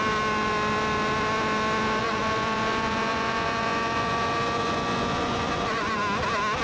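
Atlantic open-wheel race car's engine running hard at high revs, heard from on board, its pitch holding nearly level. Near the end the note wavers and dips.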